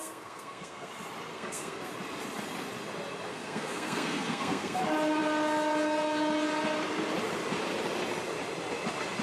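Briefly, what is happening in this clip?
Express train passing close by.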